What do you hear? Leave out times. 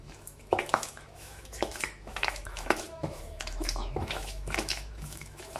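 Hands kneading soft pizza dough in a bowl as butter is worked in: irregular soft squishes, slaps and small clicks.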